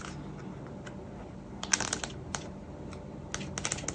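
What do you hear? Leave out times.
Packaging being handled during an unboxing.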